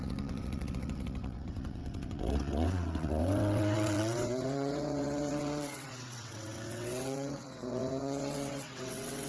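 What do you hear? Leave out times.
Partner two-stroke brush cutter engine idling low.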